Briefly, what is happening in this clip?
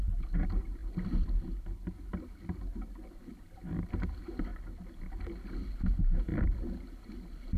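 Wooden outrigger sailing canoe (wa'apa) moving through choppy sea.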